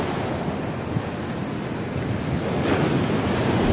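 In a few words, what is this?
ocean surf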